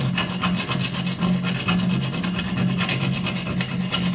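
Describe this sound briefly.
A hand file rasping over a small steel part clamped in a bench vise, in quick back-and-forth strokes.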